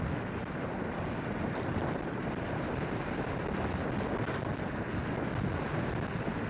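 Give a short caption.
MotoTec Thor dual-motor electric scooter at speed, with wind buffeting the camera's microphone over the tyre rumble.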